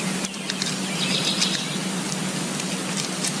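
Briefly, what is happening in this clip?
Small birds chirping in short, scattered calls over a steady hiss of background noise.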